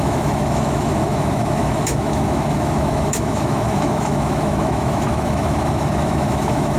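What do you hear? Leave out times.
Steady running noise inside the cab of a diesel locomotive under way: a low engine drone mixed with wheels rumbling on the rails.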